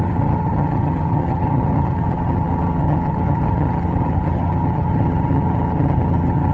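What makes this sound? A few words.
boat engine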